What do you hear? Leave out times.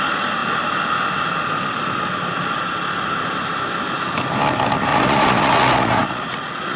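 Motor scooter running steadily on the road, its engine under a heavy rush of wind and road noise.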